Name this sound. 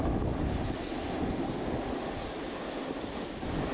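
snow sliding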